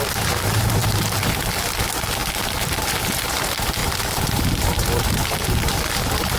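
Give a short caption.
A burning boat crackling and popping with many sharp snaps, over a steady low rumble.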